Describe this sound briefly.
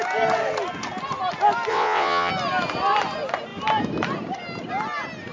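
Several voices shouting and calling out at once on a soccer field, overlapping and unintelligible, with a few sharp knocks in between.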